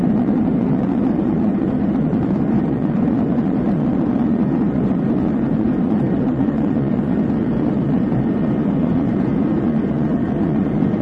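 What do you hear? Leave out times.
Airbus A321 jet engines spooling up to takeoff thrust.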